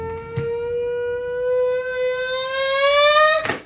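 A woman's voice holding one long vocal note that slowly rises in pitch for about four seconds, then breaks off suddenly with a short noisy burst near the end. Faint clicks of tarot cards being handled sit underneath.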